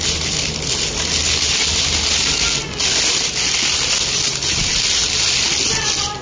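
Clear plastic wrapping crinkling and rustling as it is handled and pulled off a new motorcycle exhaust header pipe, in a steady run of crackles.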